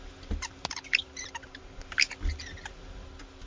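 Computer keyboard and mouse clicks: scattered, irregular short clicks over a steady low electrical hum.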